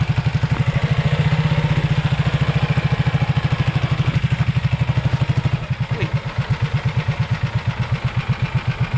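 Small outrigger fishing boat's engine running with a fast, even pulsing beat. About five and a half seconds in it eases off, quieter and with slower pulses, as the boat slows down.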